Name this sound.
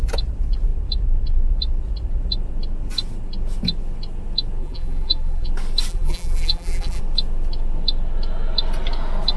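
car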